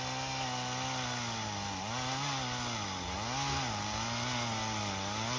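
Chainsaw running flat out while cutting through a log, its pitch sagging and recovering several times as the chain bites into the wood. It winds down near the end.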